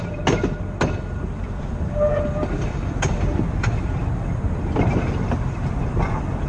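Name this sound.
tram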